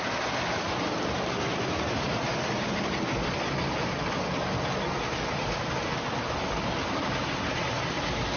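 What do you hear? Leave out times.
Toy electric trains running on metal track: a steady rumble and whir of wheels and motors.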